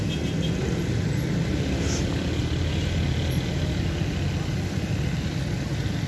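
Steady low rumble of outdoor background noise, like nearby road traffic, holding level without any clear separate event.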